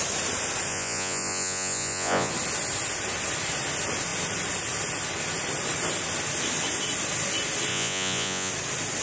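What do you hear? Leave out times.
Gas cutting torch hissing steadily as it cuts a line through steel plate.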